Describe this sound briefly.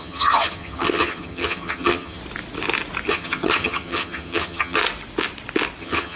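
Close-miked chewing of seafood.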